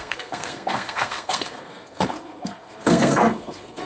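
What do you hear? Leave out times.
Irregular knocks and bangs on wood: a plank cabin door and its metal latch being handled and pushed against the frame as someone struggles to shut it.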